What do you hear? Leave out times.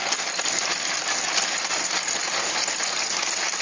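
Match-making machine running at full speed: a loud, steady, fast mechanical clatter of moving metal parts with no pauses.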